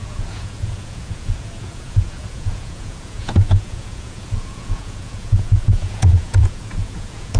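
A double click of a computer mouse about three and a half seconds in, then a quick run of computer keyboard keystrokes near the end, each a dull tap with a faint tick.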